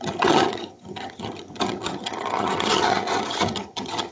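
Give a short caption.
Cardboard box being opened by hand, with scattered taps and scrapes of the flaps.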